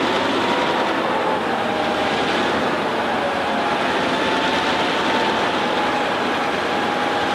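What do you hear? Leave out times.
Heritage first-generation diesel-electric locomotives of a loaded grain train, including B74 and S303, passing close by at low speed. Their engines run with a loud, steady drone whose tones waver slowly in pitch, over the rumble of the train rolling on the rails.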